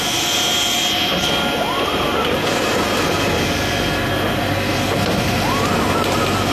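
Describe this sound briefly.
Horizon BQ-440 four-clamp perfect binder running through its binding cycle: a steady machine hum.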